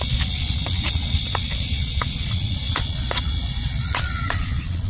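Irregular short knocks and taps of a small chopper's blade against a hand-held wooden stick, the loudest about three and four seconds in, over a steady chorus of insects.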